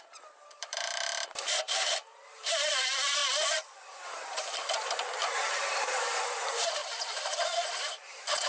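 Corded hammer drill grinding into a steel ball-joint rivet, sped up so the sound runs fast and high with no low end. It stops and starts several times.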